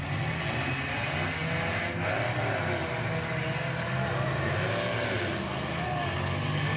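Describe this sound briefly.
Several demolition derby cars' engines running and revving on a dirt arena, with spectators' voices over them.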